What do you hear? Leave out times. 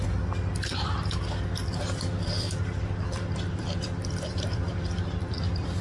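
Close-up eating sounds: chewing and wet mouth clicks, with fingers squishing rice and flat rice noodles on a metal tray. A steady low hum runs underneath.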